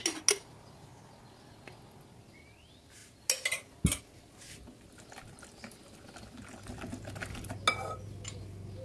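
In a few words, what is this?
whisk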